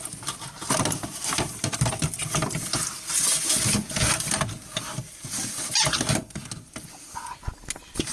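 Close-up rustling, scraping and irregular small clicks and knocks of hands handling the wiring harness and plastic connectors of a freezer's evaporator fan, with a sweatshirt sleeve brushing near the microphone.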